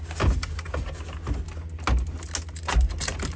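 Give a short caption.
Irregular plastic clicks, taps and knocks as hands squeeze and wiggle the wiring connector plugs loose from the back of a Ford Bronco instrument cluster, over a steady low hum.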